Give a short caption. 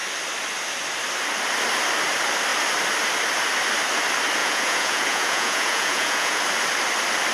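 Waterfall.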